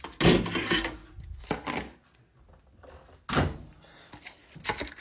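A handful of separate sharp knocks and thuds as a microwave is loaded with a Hot Pocket and its door is shut.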